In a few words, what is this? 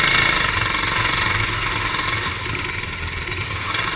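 kart engine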